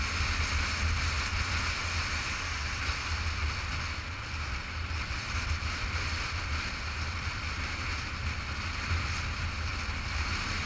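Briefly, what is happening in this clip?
Steady wind rush and motorcycle road noise at cruising speed, heard through a camera mounted on the bike, with a heavy low rumble of wind on the microphone.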